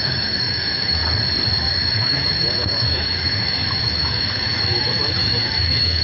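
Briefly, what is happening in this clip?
Steady high-pitched insect chorus.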